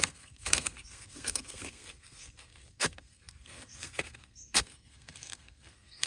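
A long-handled digging blade chopping into the base of a wild bamboo shoot: about seven sharp strikes at uneven intervals.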